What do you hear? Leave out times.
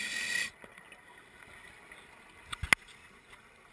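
Scuba regulator breathing heard underwater.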